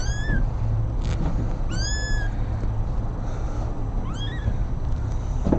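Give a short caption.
Kittens mewing.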